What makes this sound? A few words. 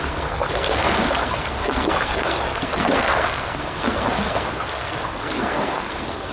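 ocean waves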